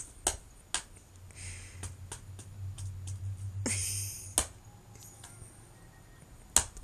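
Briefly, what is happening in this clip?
Abacus case being pawed and batted across a rug by a cat: scattered sharp clicks and a few brief scuffing sounds.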